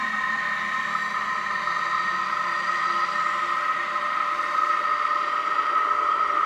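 A steady, layered drone: several held tones between about 1 and 2 kHz over a soft hiss, one tone near 1.2 kHz growing a little stronger after the middle.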